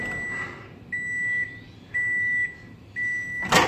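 Over-the-range microwave oven finishing its cook cycle: the running hum cuts out, then four long, even beeps about a second apart signal the end of the cycle. Near the end the door latch releases with a loud click as the door is opened.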